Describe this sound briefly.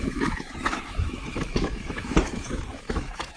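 Electric mountain bike descending a rough trail: tyres rumbling over dirt, roots and rocks, with the frame and chain rattling in a constant clatter and wind rumbling on the microphone.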